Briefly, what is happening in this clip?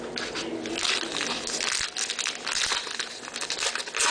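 Baseball card pack wrapper crinkling and tearing as a pack is ripped open by hand, in a string of short rustling bursts.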